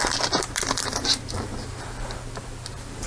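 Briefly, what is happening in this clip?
Hands handling small plastic model parts and tools.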